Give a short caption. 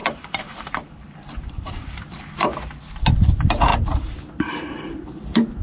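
Hand tools working on the steel fitting of a hydraulic cylinder: irregular sharp metal clinks and a couple of short scraping strokes.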